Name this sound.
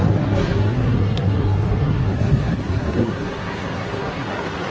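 traffic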